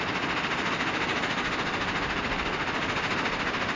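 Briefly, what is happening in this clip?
Terex Cedar Rapids CRC380XHLS cone crusher and screen plant running under load: crushed rock clatters steadily along the conveyor and over the screen deck into the cone crusher as a loud, dense, unbroken rattle of stones.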